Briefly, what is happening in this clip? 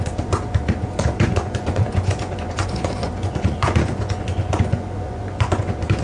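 Typing on a computer keyboard: irregular runs of key clicks.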